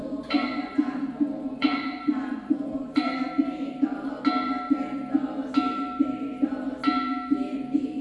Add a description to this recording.
Chanting, In front of the temple, Rainy Day